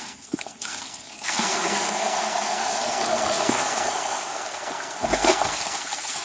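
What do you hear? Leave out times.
Water gushing out of a blue hose into a plastic basin of water, splashing steadily: groundwater lifted by a 12-volt, 100-watt submersible pump.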